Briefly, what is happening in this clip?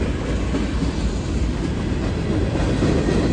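Freight train cars rolling past in a steady low rumble, with wheels clacking over the rail joints.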